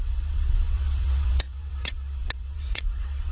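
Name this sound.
mouse click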